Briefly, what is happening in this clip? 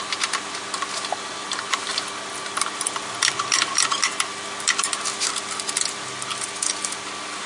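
Scattered clicks and light knocks of an 8mm film reel being handled, fitted onto the spool arm of a Bolex M8 projector, and its film threaded through the mechanism.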